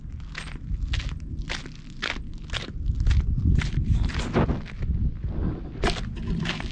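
Footsteps crunching on a gravel trail, about two steps a second, over a low rumble.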